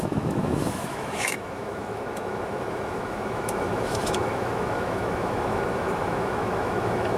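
Inside the cabin of a Genesis G70 accelerating through a left-hand ramp turn: steady road and engine noise that slowly grows louder, with a few faint clicks.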